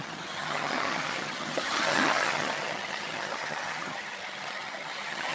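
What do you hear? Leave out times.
Small sea waves breaking at the shoreline and washing up over sand.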